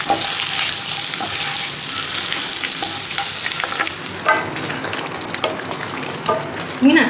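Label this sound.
frying meat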